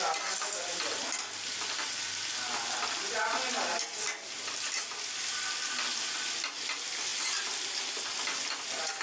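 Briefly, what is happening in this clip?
Spice paste frying in a steel kadai, sizzling steadily while a flat steel spatula stirs it, scraping and tapping against the pan in many short strokes throughout.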